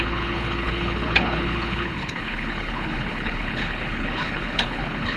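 Steady mechanical hum with a few faint, sharp metal clicks and taps from hand work on the truck's parts; the hum changes pitch about two seconds in.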